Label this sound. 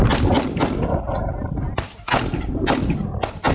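gunshot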